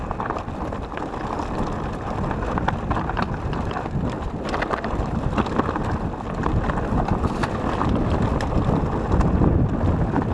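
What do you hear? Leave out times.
Wind rushing over a handlebar-mounted camera microphone as a mountain bike rides a rocky trail, mixed with the clatter of tyres and bike rattling over stones.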